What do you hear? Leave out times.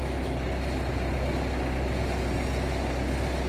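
Tractor engine running steadily under load, driving a tractor-mounted hydraulic earth auger as it bores a post hole into soil.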